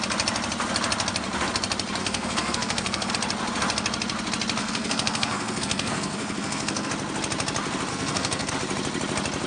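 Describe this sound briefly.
The concrete mixer's diesel engine running steadily at a constant speed, with a rapid knocking beat.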